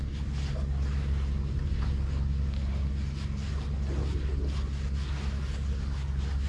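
Steady low drone under a rushing hiss of wind and waves, with wind buffeting the microphone.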